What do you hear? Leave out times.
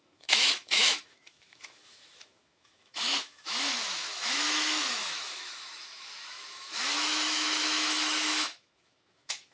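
Cordless drill spinning a bottle brush inside the lower slider legs of a Fox suspension fork to scrub them clean. The motor whines up and winds down in a string of short trigger bursts.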